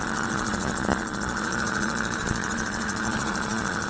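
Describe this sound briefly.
Magni M16 autogyro's engine and pusher propeller running steadily in cruising flight, a constant drone heard from the open cockpit.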